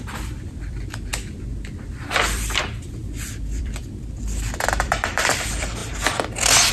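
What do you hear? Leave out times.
Paper rustling as a large picture book is handled and opened, its cover and pages scraping and flapping.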